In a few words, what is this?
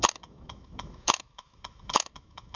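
airsoft rifle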